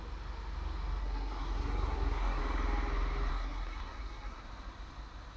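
A motor vehicle passing close by: the engine and tyre noise swells over about two seconds, peaks, then fades, over a steady low rumble.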